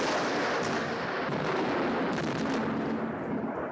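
Loud thunder from a lightning strike close by, rolling on in a heavy continuous rumble with a few sharp crackles, easing slightly near the end. The strike hit a power line right there.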